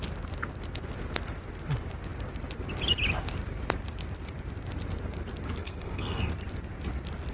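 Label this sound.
bird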